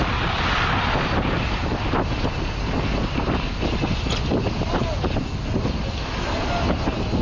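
Loud wind noise on a bicycle rider's camera microphone while riding, mixed with the noise of the surrounding road traffic.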